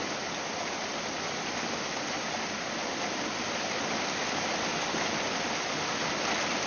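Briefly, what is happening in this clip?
Very heavy rain pouring down in a loud, steady hiss. It starts and cuts off abruptly.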